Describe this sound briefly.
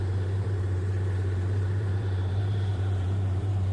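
Borewell drilling rig running: a loud, steady engine drone with a constant low hum and a hiss above it, unchanging throughout.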